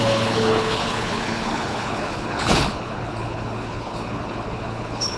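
Interior running noise of an R160B subway car with Siemens propulsion moving through a tunnel: a steady rumble under a low hum. One sharp bang comes about two and a half seconds in.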